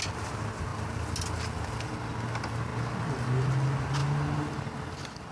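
A few sharp knocks and clicks of a long pole working in a wall vent as a bird's nest is pried out, over a steady low hum.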